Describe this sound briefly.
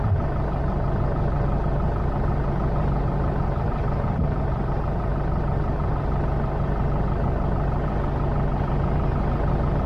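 Vehicle engine idling steadily.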